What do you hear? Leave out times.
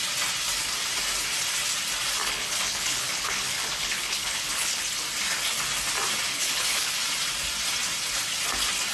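Food frying in a hot pan: a steady sizzle with occasional sharp clicks.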